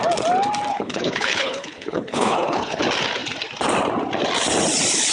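New Year's fireworks and firecrackers going off close by: rapid crackling bangs with a couple of short rising whistles in the first second, then a dense, continuous crackle and hiss.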